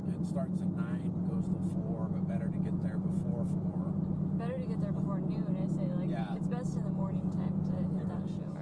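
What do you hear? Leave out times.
Steady engine and road drone inside a moving car's cabin, with a voice heard over it at times.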